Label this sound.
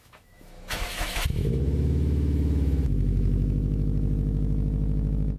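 car engine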